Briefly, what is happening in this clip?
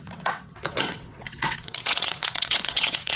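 Thin clear plastic bags crinkling in the hands.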